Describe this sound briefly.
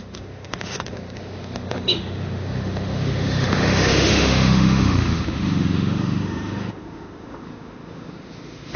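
Bajaj Pulsar NS200's single-cylinder engine idling steadily while the bike stands still.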